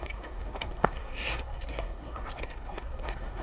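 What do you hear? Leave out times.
Close-miked eating: biting and chewing, with many sharp, irregular clicks throughout and a steady low hum underneath.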